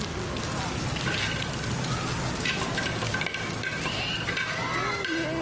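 Steady rushing and splashing of water pouring into a pool, with a few faint clicks.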